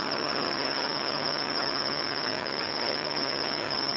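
A cricket's continuous high, rapidly pulsing trill, breaking off briefly twice, over a steady rushing background.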